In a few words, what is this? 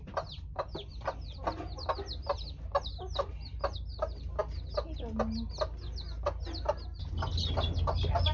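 hen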